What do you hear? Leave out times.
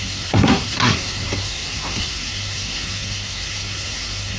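Metal spoon scraping and tapping against a plastic cutting board and the rim of a frying pan as chopped tomato is pushed onto frying cabbage.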